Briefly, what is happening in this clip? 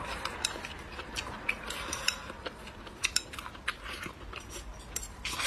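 Close-up eating sounds: chopsticks clicking and scraping against a ceramic bowl, mixed with chewing and mouth noises. Many sharp, irregular clicks run throughout.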